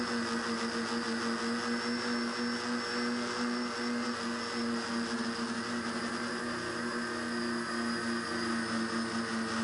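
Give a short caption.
V-tail quadcopter's electric motors and propellers buzzing steadily, heard from a camera mounted on the frame.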